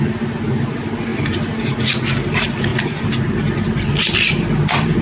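Small cardboard lipstick box handled and opened by hand: a few scattered rustles, scrapes and clicks of thin card, the sharpest about four and a half seconds in, over a faint low hum.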